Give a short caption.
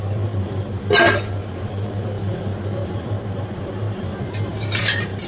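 A steel spatula clinks and scrapes now and then against a kadai of simmering egg curry.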